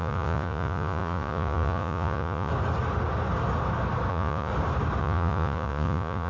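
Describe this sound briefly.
6Dg diesel shunting locomotive running steadily as it moves slowly through the yard, with a low engine drone and a thin, steady high whine.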